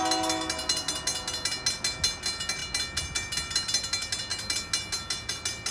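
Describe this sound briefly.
Railroad grade-crossing bell ringing rapidly with the flashing lights.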